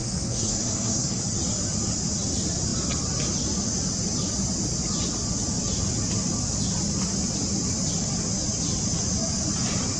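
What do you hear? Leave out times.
Steady high-pitched drone of an insect chorus.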